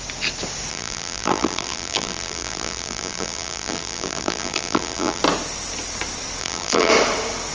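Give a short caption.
Small clicks and taps of a flathead screwdriver prying at a bonnet strut's retaining clip.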